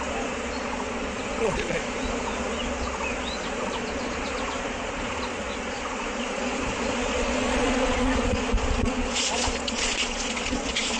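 Steady buzzing hum of a swarm of Asian honeybees (Apis cerana indica) settled in bushes. Near the end, a couple of knocks and scratchy rustling close to the microphone.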